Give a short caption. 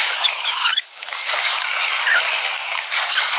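Skateboard wheels rolling and scraping on concrete, with several sharp clacks of a board striking the ground.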